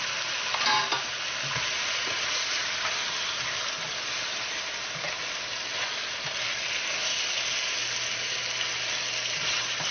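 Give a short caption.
Seasoned chicken pieces sizzling steadily as they fry in a frying pan, stirred and scraped with a spoon.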